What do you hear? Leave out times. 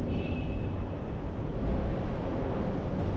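City street traffic noise: a steady low rumble of vehicles.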